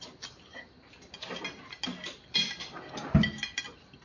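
Spoons and plates clinking as people eat at a table: scattered small clinks and scrapes, with a dull thump about three and a half seconds in.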